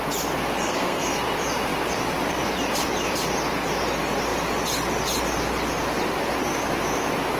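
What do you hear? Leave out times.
Steady rush of flowing stream water under many short, high bird chirps.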